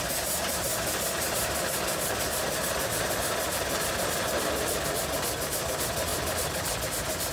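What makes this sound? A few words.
steam engine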